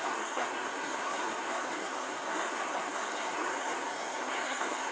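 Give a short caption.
Indistinct voices over a steady, dense outdoor din, with no clear words.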